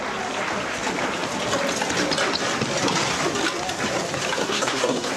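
Costumes made of plastic bags, cans and bottles rustling and crinkling as the performers wearing them move: a dense, steady crackle full of small clicks.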